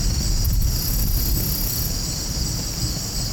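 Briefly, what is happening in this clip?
Crickets chirping steadily in a continuous high trill. Low rumbles come and go under it.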